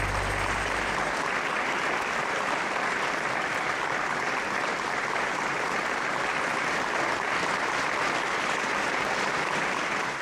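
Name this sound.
applause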